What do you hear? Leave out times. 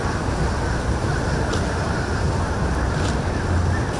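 Motorboat engines running, with waves washing and wind buffeting the microphone.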